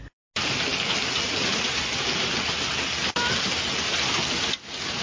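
Rain falling steadily, an even hiss that starts abruptly just after a brief silent gap and cuts off suddenly near the end, with a single click about three seconds in.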